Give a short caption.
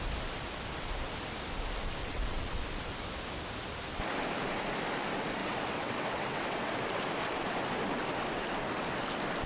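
A steady hiss of noise.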